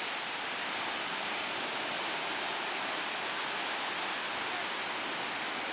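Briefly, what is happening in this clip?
Sea surf breaking and washing around the shallows, a loud steady rush of water that swells now and then.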